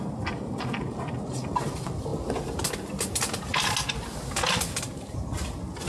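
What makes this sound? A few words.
camping gear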